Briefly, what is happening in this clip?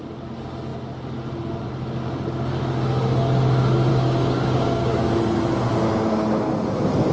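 Class 66 diesel locomotive's two-stroke V12 engine running under load, growing louder as it approaches and passes underneath.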